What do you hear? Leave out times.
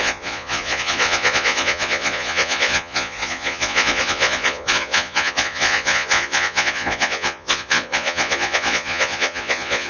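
Wire hand whisk beating plain yogurt in a bowl, the wires clicking and scraping against the bowl in a rapid, even rhythm as the yogurt is loosened.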